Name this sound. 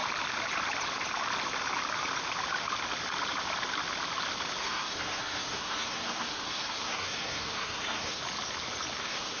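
running water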